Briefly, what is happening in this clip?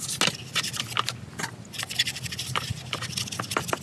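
A stiff-bristled brush scrubbing caked dirt off a STIHL MS170C chainsaw's plastic housing and bar. It comes in stretches of scratchy scrubbing, broken by a few sharp clicks of the brush knocking against the saw.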